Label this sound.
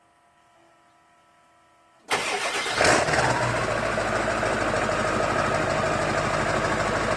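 diesel engine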